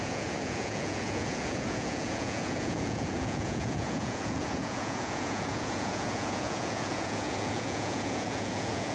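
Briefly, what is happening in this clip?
Mountain waterfall and its stream rushing.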